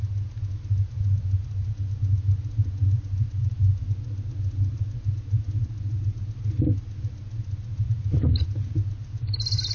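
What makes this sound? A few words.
barn owl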